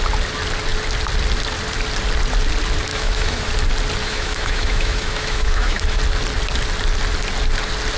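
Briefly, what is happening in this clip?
Rain falling on a shallow pool: a steady wash of patter with separate drop hits ticking through it, over a faint steady hum.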